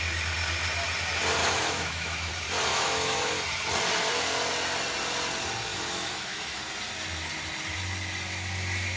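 An engine idling in a workshop: a steady, pulsing low hum that drops away midway and comes back near the end, with two louder bursts of rushing noise about one and two and a half seconds in.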